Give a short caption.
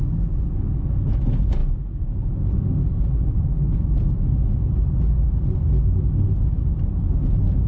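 Car driving along, heard from inside the cabin: a steady low rumble of tyres and engine.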